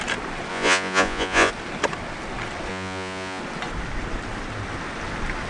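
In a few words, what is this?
knife cutting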